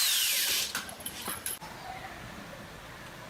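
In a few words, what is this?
electric drill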